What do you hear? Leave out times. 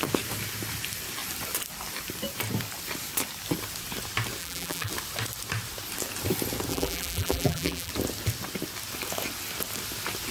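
Food sizzling on a tabletop grill plate, a steady hiss broken by many short crackles and clicks from the food being handled and eaten.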